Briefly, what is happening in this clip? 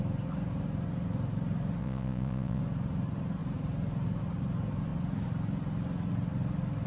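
A steady low mechanical hum, like an engine running.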